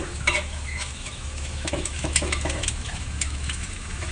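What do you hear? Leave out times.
Cooked banana cakes sizzling lightly in a hot multi-hole metal cake mold over a gas burner, while a metal spoon scrapes and clicks against the mold again and again to pry the cakes loose.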